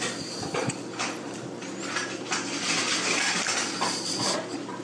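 A cat moving on a granite countertop: a few faint, soft taps over quiet room tone.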